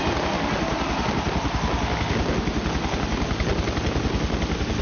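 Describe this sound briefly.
Helicopter rotor noise, a fast, steady chopping, heard from aboard the aircraft carrying the aerial camera.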